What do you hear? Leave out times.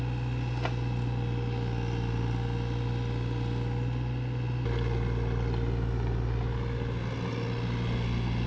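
An engine running steadily at an even speed.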